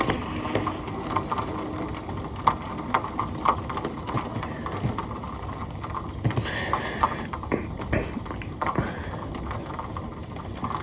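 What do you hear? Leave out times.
Steady rain.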